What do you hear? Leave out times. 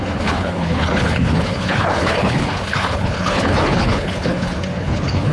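Caterpillar high-reach demolition excavator's diesel engine running steadily under load, with several crashes and crunches of concrete and debris as its jaw tears into the building and rubble falls.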